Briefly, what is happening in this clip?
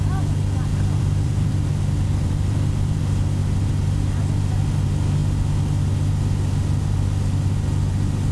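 Steady cockpit drone of an EV97 Eurostar microlight's Rotax 912 engine and propeller in level cruise, with airflow noise over the canopy.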